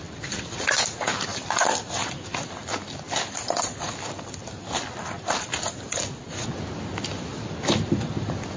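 Green glitter slime squeezed and pressed by hand, giving a run of crackling clicks and pops, the loudest about a half, one and a half and three and a half seconds in.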